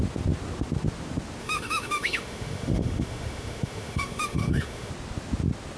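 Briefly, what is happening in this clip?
Rubber squeaky dog toy squeaked in two quick runs of about four short, high squeaks, each run ending in a gliding squeak, among soft thumps.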